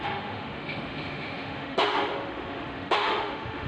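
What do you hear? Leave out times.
Hammer striking a steel beam connection: a couple of light taps.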